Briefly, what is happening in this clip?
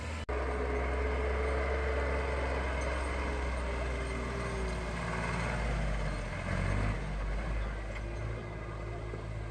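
Tractor diesel engines running and revving up and down under load, with sudden changes from one tractor to the next. Crowd voices underneath.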